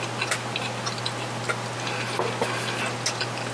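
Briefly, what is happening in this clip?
Close-up chewing of a sausage sandwich with the mouth closed: soft, irregularly spaced wet clicks and smacks, over a low steady hum.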